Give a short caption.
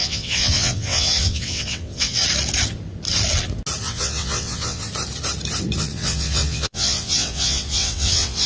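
Small hand wire brush scrubbing rust off the steel of an Astra 4000 Falcon pistol in quick back-and-forth strokes, in runs broken by short pauses.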